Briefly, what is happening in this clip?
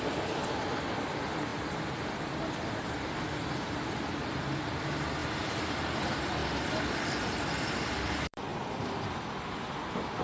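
City street traffic.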